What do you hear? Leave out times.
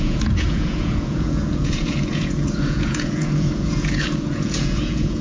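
A lime being squeezed by hand over a food processor bowl: faint squishes and drips of juice with scattered small clicks, over a steady low hum.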